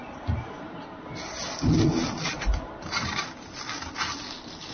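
A metal spoon scraping across firm frozen banana-coconut ice cream in a plastic tub. The scraping is faint and scratchy, comes in a few strokes, and starts about one and a half seconds in.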